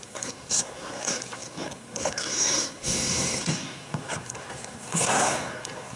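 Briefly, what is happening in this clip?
Soft handling sounds as masking tape is peeled off the battery cover and the manual disconnect lever is pulled out of the pressurized pack.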